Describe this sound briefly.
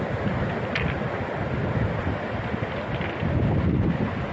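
Wind buffeting a mobile phone's microphone over surf breaking on a shingle beach.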